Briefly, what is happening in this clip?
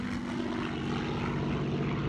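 Supermarine Spitfire making a low, fast pass overhead.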